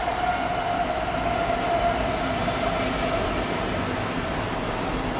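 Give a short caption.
CSX freight train running past, heard from inside a car: a steady rumble with a high whine held over it.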